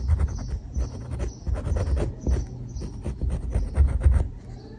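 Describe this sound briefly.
Colored pencil scratching on cloth in quick back-and-forth shading strokes, in louder bursts.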